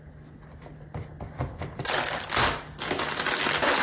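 Plastic Oreo cookie package being torn open and its wrapper peeled back: loud crinkling and tearing starting about halfway in, in two bursts, the second longer. Before that, faint soft pats of hands pressing cookie dough into a foil pan.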